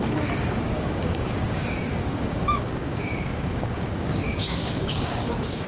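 Outdoor ambience with small birds chirping faintly now and then. About two-thirds of the way in, a run of loud, high hissing bursts lasts about two seconds.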